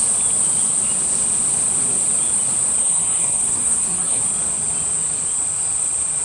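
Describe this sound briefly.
Insects chirring steadily at a high pitch.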